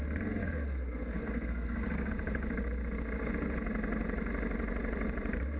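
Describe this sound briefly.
Single-cylinder BMW G650GS motorcycle engine running under way, heard from an onboard camera with road and wind rush.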